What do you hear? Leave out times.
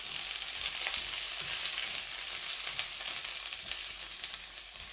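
Diced Hokkaido pumpkin sizzling in hot olive oil in a frying pan.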